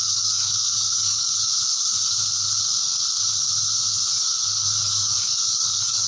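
Steady high-pitched drone of insects, unbroken throughout, with a faint low hum underneath.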